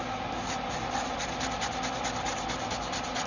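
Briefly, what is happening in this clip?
A small stiff brush scrubbing mold off the edge of a water-damaged 2-inch quadruplex videotape pack in rapid back-and-forth strokes, a dry scratchy rubbing. A steady electrical hum runs underneath.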